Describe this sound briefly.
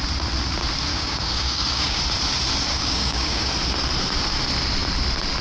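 Steady rain falling, with many small drops ticking close by, over a low rumble of wind.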